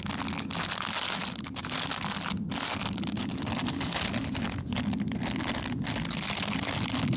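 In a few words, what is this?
plastic packaging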